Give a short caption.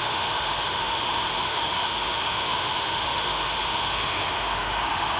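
Small electric drill's motor running with a steady high whine.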